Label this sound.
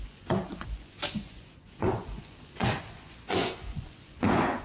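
footsteps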